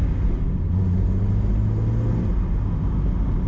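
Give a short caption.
1973 Datsun 240Z's 2.4-litre straight-six running as the car is driven on the road, with steady low road rumble.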